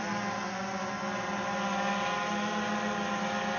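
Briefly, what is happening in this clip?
DJI Phantom 3 Professional quadcopter's propellers buzzing steadily in flight, a hum of several tones whose pitch wavers slightly.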